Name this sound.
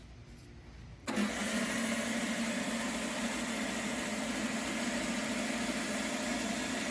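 belt sander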